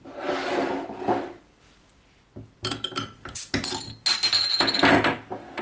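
A glass beer bottle's metal crown cap being pried off, followed by a run of sharp clinks of metal and glass on a table. One clink leaves a brief ringing tone like a struck glass.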